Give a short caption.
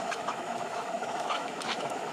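Scuba diver breathing through a regulator underwater.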